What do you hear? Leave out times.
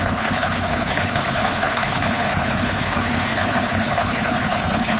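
2009 Ducati Monster 1100's air-cooled L-twin engine, fitted with twin Termignoni exhausts, idling steadily.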